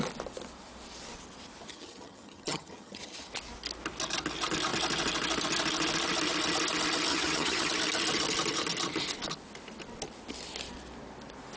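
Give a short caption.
Antique Frister & Rossmann hand-crank sewing machine. A few scattered clicks and knocks come first.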